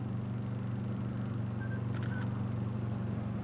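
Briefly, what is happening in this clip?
A vehicle engine idling: a steady, unchanging low hum.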